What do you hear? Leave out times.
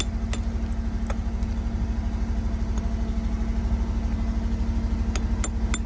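A chisel chipping hard rock around an embedded agate nodule.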